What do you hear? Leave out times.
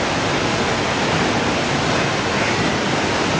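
Steady, loud din of a fish-processing line on a ship: conveyors and machinery running, with spraying and running water, one even wash of noise without a clear rhythm.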